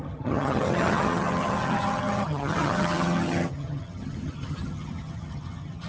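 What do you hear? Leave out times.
Sand rail dune buggy's engine revving.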